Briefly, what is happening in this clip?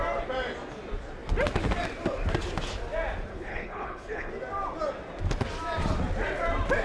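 Boxing gloves landing in sharp slaps on an opponent during an exchange, a few standing out clearly, under shouting voices from the crowd and corners.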